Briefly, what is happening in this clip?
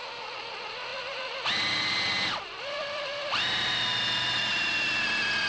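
Drill running a titanium-coated twist bit through oiled steel plate.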